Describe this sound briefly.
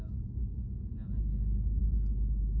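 Car cabin.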